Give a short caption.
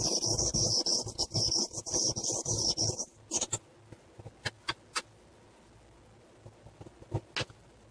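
A small steel clipper blade is rubbed back and forth on a 4000-grit Norton waterstone under light to medium finger pressure, giving a steady scraping of strokes.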